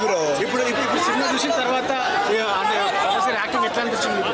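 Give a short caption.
Crowd chatter: several men talking over one another at once, with no single voice standing out.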